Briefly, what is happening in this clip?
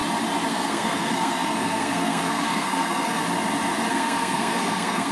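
Small turbine engine of a radio-controlled F-100 Super Sabre model jet running, a steady rush with a high whine. Late on, the whine sweeps up and down in pitch and the sound dips briefly as the jet taxis off.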